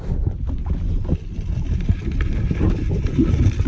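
Wind rumbling on the microphone, with many small scattered clicks and knocks over it.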